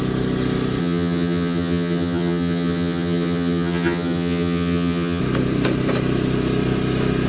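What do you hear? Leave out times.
A steady engine drone holding one even pitch.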